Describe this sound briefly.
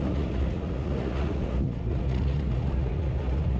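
R68 subway car running on elevated track, heard from inside the car: a steady rumble of wheels and motors.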